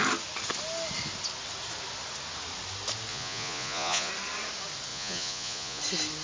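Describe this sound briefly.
Skateboard wheels rolling over rough concrete, with voices calling out over the noise.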